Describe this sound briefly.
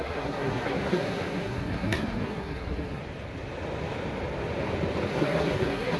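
Sea waves washing against the rocks, with wind buffeting the microphone.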